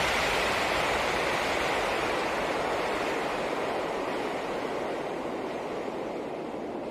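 Steady, even rushing noise with no distinct events, fading out gradually.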